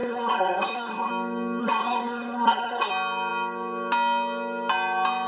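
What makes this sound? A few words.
church bell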